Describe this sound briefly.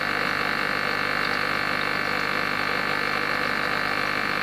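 Aquarium filter running: a steady hum and hiss of water and air that does not change.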